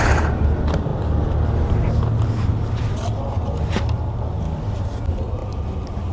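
Steady low outdoor rumble with rustling and light handling noise: a brief rustle just after the start and a sharp click about three and a half seconds in.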